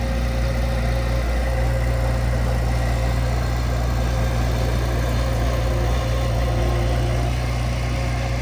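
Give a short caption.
Heavy earthmoving machine's diesel engine running steadily with a deep, even drone.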